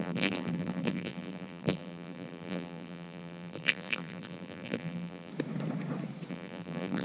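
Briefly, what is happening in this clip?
Water lapping softly against a small inflatable fishing boat, with a few sharp clicks and taps from handling a small bass and the fishing tackle.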